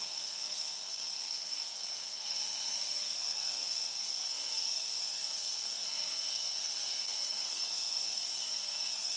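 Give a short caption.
Panavia Tornado's twin RB199 jet engines idling on the ground with a steady high-pitched whine.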